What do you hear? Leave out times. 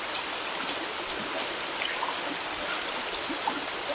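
Steady rain: an even hiss with many individual drops clicking close by, a few louder ones now and then.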